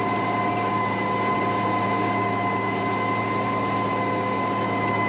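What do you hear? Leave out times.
International 3588 2+2 tractor's diesel engine working steadily under load while pulling a disc through corn stubble, heard from inside the cab.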